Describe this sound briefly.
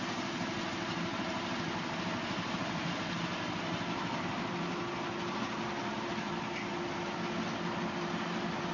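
Norwood LumberMate 2000 portable bandsaw mill running steadily: its engine drones while the band blade saws through an elm log, with a constant high hiss over the engine.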